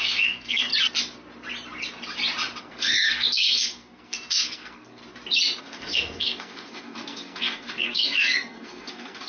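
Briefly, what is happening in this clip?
A room full of pet birds (budgies, cockatiels and other small parrots) chirping and squawking all at once in dense, overlapping calls, with some wing flapping. A steady low hum runs underneath.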